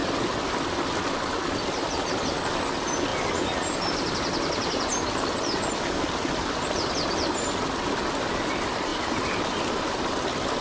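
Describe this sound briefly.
Steady rushing of a flowing stream.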